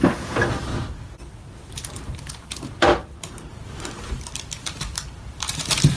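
Light, irregular metallic clicks and ticks of a thin steel oil-ring side rail being worked by hand into the ring groove of a VW piston, with one sharper click about two and a half seconds in.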